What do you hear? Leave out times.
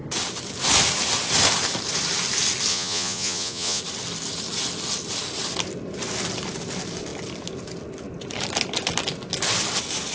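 A plastic bag crinkling and rustling softly as scone dough is squeezed and kneaded inside it.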